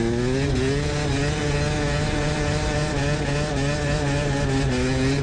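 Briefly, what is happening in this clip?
Dirt bike engine under hard throttle while riding on ice, its revs climbing and falling over and over with throttle and gear changes, with a few deeper drops in pitch along the way.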